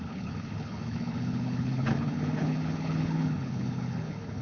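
Old Willys pickup's engine working through a mud hole: the engine note rises about a second in, holds for a couple of seconds, then drops back. A single sharp knock comes about two seconds in.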